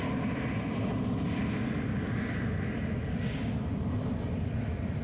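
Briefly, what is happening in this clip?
Embraer ERJ-195LR's twin turbofan engines spooling up for takeoff.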